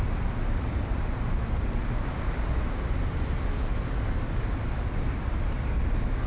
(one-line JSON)
{"title": "ZhengShou Park, Taipei City - Sitting in the park", "date": "2014-04-04 16:59:00", "description": "Sitting in the park, Birds sound, Traffic Sound\nPlease turn up the volume a little. Binaural recordings, Sony PCM D100+ Soundman OKM II", "latitude": "25.05", "longitude": "121.53", "altitude": "17", "timezone": "Asia/Taipei"}